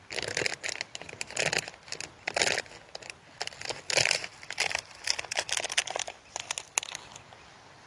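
Rustling and crinkling in short, irregular bursts that stop about seven seconds in.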